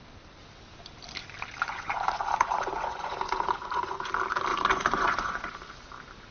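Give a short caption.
Coffee poured from a French press into a ceramic mug.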